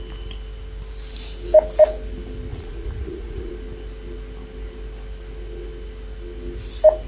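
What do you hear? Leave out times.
Phone call on hold.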